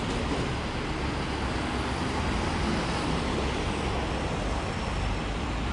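Steady road traffic noise with a double-decker bus approaching slowly and pulling in toward the stop, its engine rumbling low. A faint high whine comes and goes in the first half.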